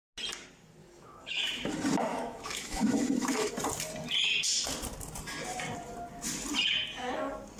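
Caged budgerigars chattering and squawking in short, irregular bursts, with a few sharp clicks.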